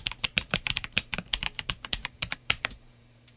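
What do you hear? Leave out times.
Kzzi K75 Pro mechanical keyboard with stock Kzzi Eternal tactile switches and PBT keycaps being typed on fast and continuously.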